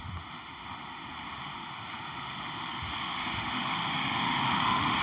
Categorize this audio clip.
Sound effects > Vehicles